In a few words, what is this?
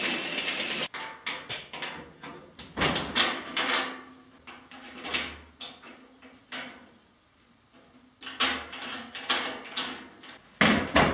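drill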